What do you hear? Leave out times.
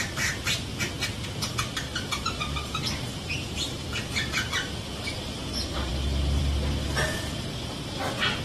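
Pacific parrotlet chattering quietly to itself.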